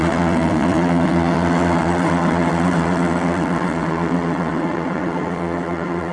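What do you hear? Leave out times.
ScotRail Class 158 diesel multiple unit moving off along the platform. Its underfloor diesel engines give a steady low drone that fades gradually as the train draws away.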